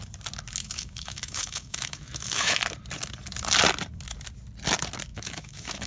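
Foil-lined wrapper of a Topps baseball card pack crinkling and being torn open by hand. There is a dense crackle with the loudest rips about two and a half seconds in and again about three and a half seconds in.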